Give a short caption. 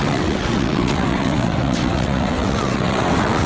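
Ocean surf washing onto a sandy beach in a steady rush, with wind buffeting the microphone.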